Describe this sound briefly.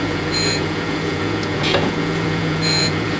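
Jones and Shipman 540 surface grinder running with flood coolant, its wheel grinding a thin steel vise jaw: a steady machine hum.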